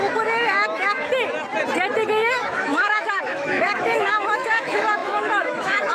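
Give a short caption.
Speech only: a woman talking loudly and emphatically in Bengali, with other voices chattering around her.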